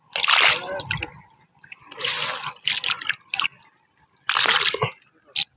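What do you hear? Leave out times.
Hand splashing and sloshing in shallow water around a net stake, in several short, irregular wet bursts.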